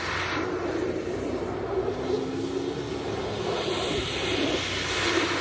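Lifted Jeep's engine running hard as it spins donuts in snow, its wheels throwing up spray. A rushing hiss swells over the engine twice, near the start and again about three and a half seconds in.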